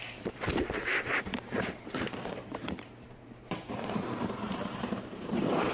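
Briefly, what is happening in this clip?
Large cardboard box being moved and handled on a wooden floor: irregular knocks and clicks.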